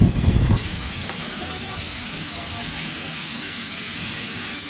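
Narrow-gauge steam locomotive venting steam in a loud, steady hiss that comes up within the first second.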